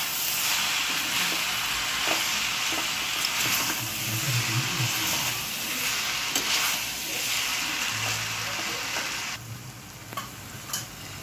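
Hakka noodles and vegetables sizzling in a hot pan as they are tossed and stirred, with short scrapes and clicks of a metal utensil against the pan. The sizzle drops noticeably about nine and a half seconds in.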